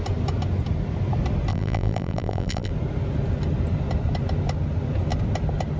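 Engine and road noise inside a car's cabin, a steady low rumble, with irregular light clicks and ticks over it.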